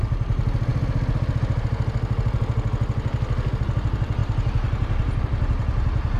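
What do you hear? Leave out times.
Bajaj Avenger 220's single-cylinder engine running under the rider.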